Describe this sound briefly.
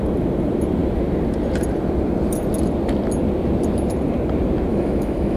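Small metallic clinks of a spinnerbait's blade, wire and hooks being handled, over a steady rushing background.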